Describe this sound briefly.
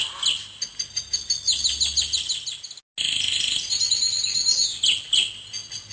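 Looped recording of songbirds chirping and trilling.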